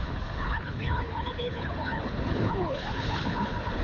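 Water rushing and splashing under a raft tube as it swirls around the bowl of a water slide.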